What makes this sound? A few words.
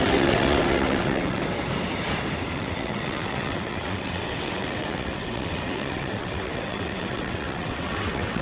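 freight train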